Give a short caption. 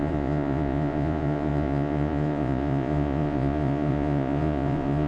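Motorboat engine running steadily at constant throttle, a continuous even hum with a fast low pulse.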